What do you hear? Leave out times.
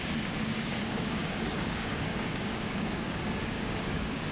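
N-scale model trains running: a steady rushing rattle of small wheels on the track with a faint motor hum.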